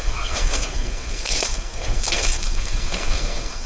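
Footsteps on a crushed-stone gravel path, a few sharp steps about one and a half seconds in and again just past two seconds, over a steady low rumble.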